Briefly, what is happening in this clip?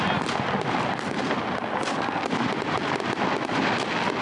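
Many fireworks going off at once: a dense, continuous crackling and popping of rockets and firecrackers.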